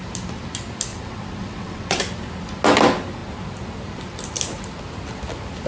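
A utility knife and a cardboard phone box being handled as the box's seal is cut: a few short, scattered clicks and scrapes, with one louder crunch about two and a half seconds in.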